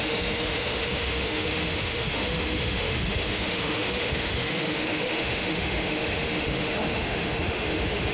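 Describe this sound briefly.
Automatic bottle filling and capping line running.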